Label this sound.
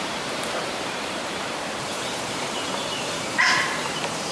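birds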